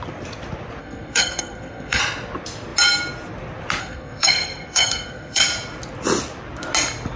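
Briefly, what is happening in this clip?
Metal cutlery clinking against a ceramic soup bowl while eating.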